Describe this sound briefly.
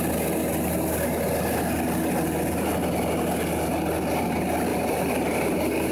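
Light aircraft's piston engine and propeller droning steadily in cruise, heard from inside the cabin, loud and unchanging, with a constant rush of air.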